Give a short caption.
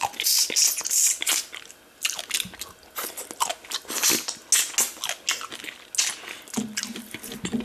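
Close-up eating sounds.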